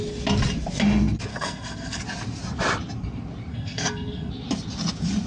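A hand and arm rubbing and scraping against the car's underbody and transmission while reaching up for the A/C condensate drain grommet, with a sharp knock about half a second in and a few lighter clicks after.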